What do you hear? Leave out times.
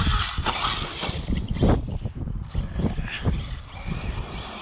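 Arrma brushless electric RC truck driving over a dirt track, its motor and tyres on loose dirt, with a few sharp knocks. Wind buffets the microphone throughout.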